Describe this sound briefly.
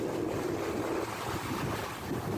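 Strong wind buffeting the microphone over waves washing onto a sandy shore.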